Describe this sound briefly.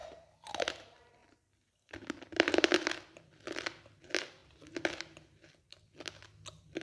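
Close-miked crunching of a soaked earthen piece being bitten and chewed in the mouth, earthen-pica eating.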